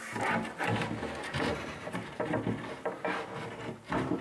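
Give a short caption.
Plywood kitchen sink base cabinet being shifted and worked down over plumbing pipes by hand: faint rubbing and bumping of wood.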